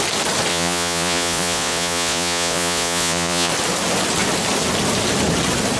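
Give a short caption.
Steady rain: an even hiss of many drops falling, with a few louder single splashes scattered through it.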